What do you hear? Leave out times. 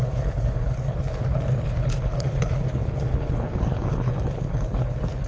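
Onewheel XR electric board setting off and rolling over brick pavers at about 15 mph.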